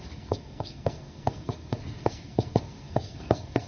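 Dry-erase marker writing on a whiteboard: a quick run of short taps and strokes, several a second, as letters and symbols are written.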